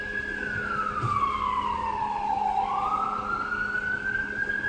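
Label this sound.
siren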